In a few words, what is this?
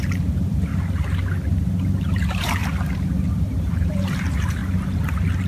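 waves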